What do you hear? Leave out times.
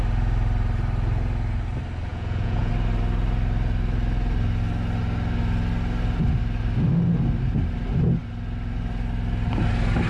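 An engine on a fishing boat running steadily at an even speed.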